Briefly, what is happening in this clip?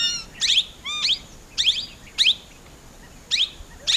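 Plum-headed parakeet calling.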